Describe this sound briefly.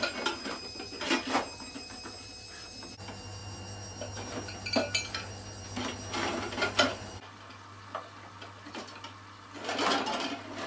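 Empty metal tin cans clanking and rattling against each other in a plastic tray as dogs nose through them, with irregular clatters as cans are knocked out and roll on the floor.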